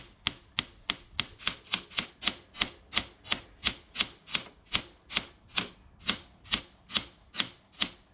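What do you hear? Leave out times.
Heavy claw hammer tapping steadily through a block of wood to drive a motorcycle rear wheel assembly into place.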